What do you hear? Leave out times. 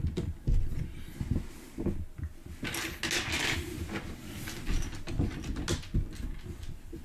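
Small plastic Lego pieces clicking and knocking as they are handled and pressed onto the model.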